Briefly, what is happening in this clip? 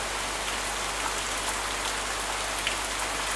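Steady rain falling, with many small drop ticks scattered through the hiss.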